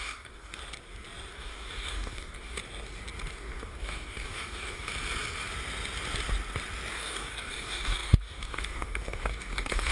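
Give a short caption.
Hiss and scrape of skis or a snowboard sliding over packed, tracked piste snow, with wind rumbling on the camera's microphone.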